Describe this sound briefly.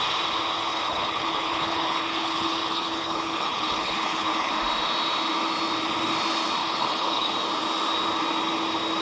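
Jet engines of a McDonnell Douglas three-engined freighter running steadily at low taxi thrust as it rolls along the runway: a constant high-pitched whine over a hum.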